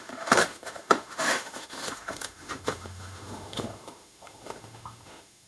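A glass perfume tester bottle is being worked out of its tight white cardboard box. It makes irregular scraping and rustling of card, with a few sharp clicks, that thin out after about four seconds.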